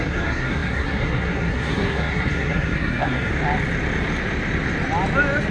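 A steady rumble of background noise, heaviest at the low end, with faint snatches of voices about two and a half seconds in and again near the end.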